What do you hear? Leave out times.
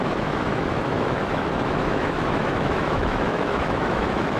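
Heavy rain pouring down steadily, an even unbroken hiss.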